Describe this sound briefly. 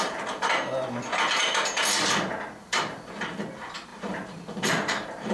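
Hand tools and metal hardware clicking and clattering in irregular bursts on a workbench during bolt-together assembly.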